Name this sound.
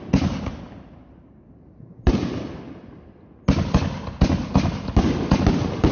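fireworks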